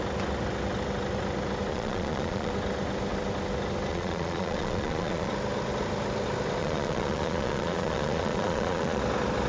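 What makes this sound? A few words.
truck engine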